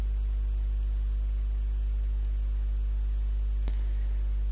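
Steady low hum underneath, with a single sharp mouse click about three and a half seconds in.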